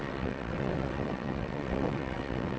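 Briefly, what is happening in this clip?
Low steady rumble of a moored car ferry's engines running at the pier, with wind buffeting the microphone.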